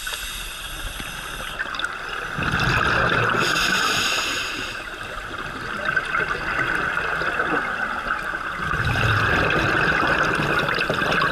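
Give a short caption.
Scuba diver breathing through a regulator underwater.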